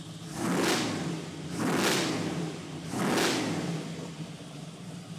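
Jeep Wagoneer engine idling, then revved three times in quick succession, each blip rising and falling back, before it settles into a steady idle.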